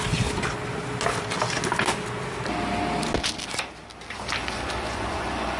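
Handling of paper and glossy poster sheets: light rustles and small taps, with one sharp click about three seconds in.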